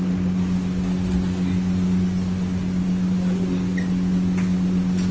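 Steady machine hum at an even pitch, with a few faint clinks near the end.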